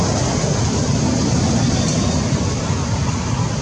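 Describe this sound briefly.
Steady low rumbling noise with a hiss above it, unbroken throughout.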